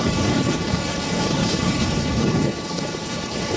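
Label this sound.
ship horn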